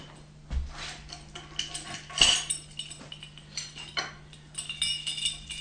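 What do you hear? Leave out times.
Steel lift-hoist chain and hooks clinking and rattling in irregular bursts as they are handled and taken off the log, over a faint steady low hum.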